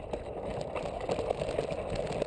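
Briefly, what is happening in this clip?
Monowheel travelling at speed along a dirt road.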